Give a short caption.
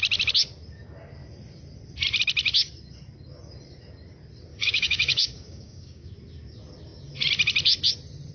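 Caged flamboyan, a small brown babbler, singing.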